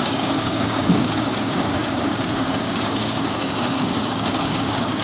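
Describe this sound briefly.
Yapel DG 140 reaper-binder, driven from the tractor's power take-off, cutting dry reeds: a steady mix of the tractor engine.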